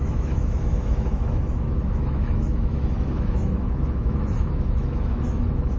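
Steady low rumble of idling and slow-moving road traffic, heard from inside a car's cabin.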